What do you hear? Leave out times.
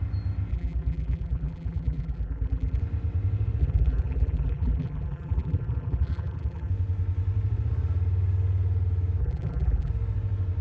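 Compact diesel tractor engine running steadily under load while dragging a log, a low pulsing rumble throughout.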